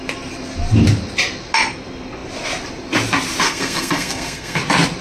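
Small kitchen knife cutting through a steamed dhokla and clicking and scraping against the steel plate beneath it: a dull knock about half a second in, a sharp click shortly after, then a run of quick taps and scrapes in the second half.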